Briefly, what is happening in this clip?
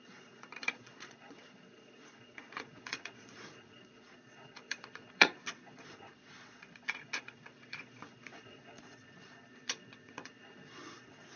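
Lego bricks being handled and pressed together: scattered sharp plastic clicks and small clatters at irregular intervals, over a faint steady hum.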